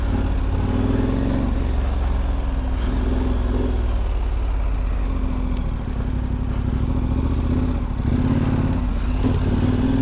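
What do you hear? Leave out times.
KTM 1290 Super Adventure R's V-twin engine running at low trail speed, its note rising and falling a little with the throttle, over a steady hiss.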